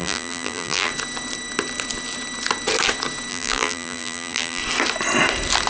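Trading cards and packaging handled on a table: scattered rustles and light clicks, with louder rustles about half a second in and again about two and a half seconds in. Under it runs a steady high-pitched whine from a PC fan.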